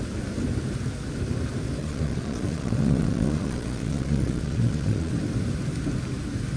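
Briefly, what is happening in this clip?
Steady rain falling.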